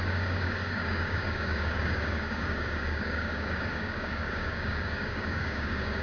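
Aerodreams Land Africa STOL ultralight's engine and propeller droning steadily in low flight, with rushing air noise over it.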